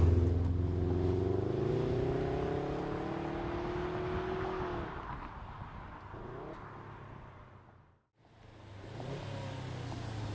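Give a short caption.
Subaru Impreza WRX STI's turbocharged flat-four engine accelerating through an HKS Super Turbo Muffler exhaust as the car approaches.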